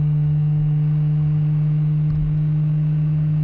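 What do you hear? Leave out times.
Heat gun running with a steady, loud hum, blowing hot air to shrink clear heat-shrink tubing.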